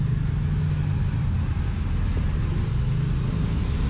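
Motorcycle engine idling steadily at close range.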